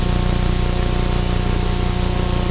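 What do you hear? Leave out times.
Steady low electrical hum under even hiss: the background noise of a multi-generation VHS recording, with no work sounds standing out.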